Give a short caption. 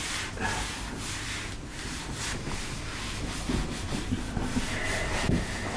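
Whiteboard being wiped with a hand eraser.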